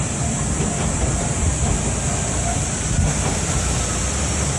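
Single diesel railcar running away across a railway girder bridge: a steady low rumble of engine and wheels on the bridge, with a single thump about three seconds in.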